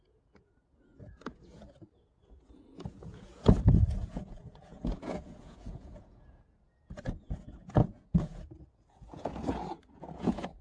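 Cardboard box and plastic packaging handled by hand: irregular rustling and scraping of cardboard flaps and plastic bags, with a few sharp knocks. It starts about a second in, with a brief pause partway through.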